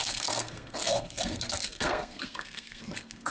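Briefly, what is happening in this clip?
Pliers gripping and yanking copper windings out of an electric motor's steel stator core held in a vise. Metal clinks, scrapes and rattles come in irregular bursts.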